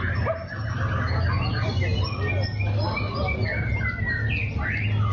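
White-rumped shamas singing in contest cages: many birds' whistled phrases and rising and falling glides overlapping, over a steady low hum.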